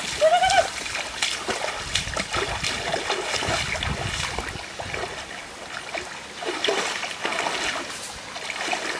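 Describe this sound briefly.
Water splashing and trickling in uneven bursts.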